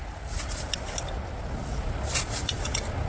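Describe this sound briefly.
Hot water poured in a thin stream into a paper drip-bag coffee filter hung in a metal tumbler, splashing and trickling with a ringing pitch that slides as the cup fills.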